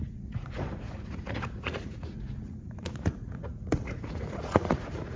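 Revelate Designs Spinelock 10-litre roll-top seat bag being handled and opened: its stiff waterproof fabric rustling and crinkling, with a few sharp clicks scattered through.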